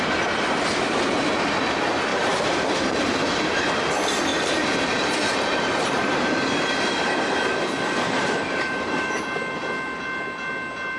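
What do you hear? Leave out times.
Freight train of covered hopper cars rolling past close by, wheels clattering over the rails with a thin steady squeal and a couple of brief high screeches.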